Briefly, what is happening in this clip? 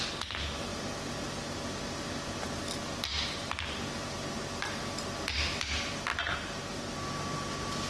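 Blacksmith's hand hammer striking red-hot mild steel on an anvil, with metallic clinks and ringing.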